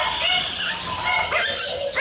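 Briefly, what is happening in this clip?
Aviary birds calling: a dense chorus of short, repeated calls overlapping one another without a break.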